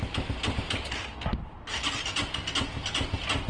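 Honda RS150R single-cylinder four-stroke being cranked on the electric starter in two short attempts, chuffing unevenly at about six puffs a second without catching. The exhaust is leaking badly through rust, and the engine won't start.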